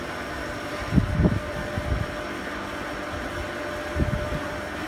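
Electric chain hoist of a boat lift running steadily as it lowers a sailboat, a constant mechanical hum with thin steady tones. A few low bumps stand out about a second in and again near the end.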